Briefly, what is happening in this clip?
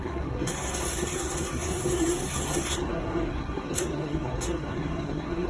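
Electric arc welding on a ride seat's broken steel safety lock: a steady crackling hiss that thins out briefly a few times, over a steady low hum.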